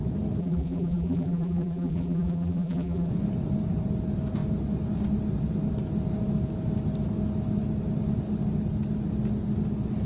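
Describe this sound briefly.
Steady cabin drone of an Embraer 175 climbing after takeoff, heard inside the cabin: its GE CF34-8E turbofan engines and the rushing airflow, with a steady low hum and a fainter higher steady tone.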